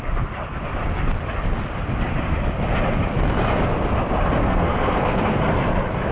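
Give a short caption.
Strong wind buffeting the microphone.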